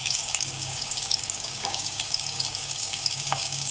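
Mini potato samosas deep-frying in hot oil in a wok over a low flame: a steady sizzle full of fine, fast crackles.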